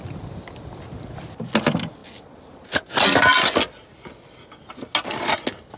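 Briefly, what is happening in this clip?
Aluminium mess kit pots and lid clinking and clattering as they are taken apart and handled.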